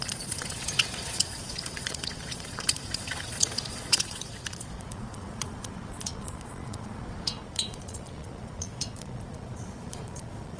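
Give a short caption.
An egg frying in oil in a small pan on a gas camping stove: sizzling with frequent crackles and spits.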